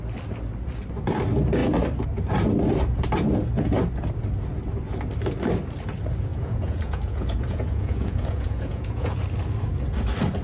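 A cardboard parcel and a padded plastic mailer being handled: packaging rustling and crinkling in bursts from about a second in, then a single sharp knock of the box on the desk near the middle, the loudest sound. It ends with quieter handling as the box flaps are opened.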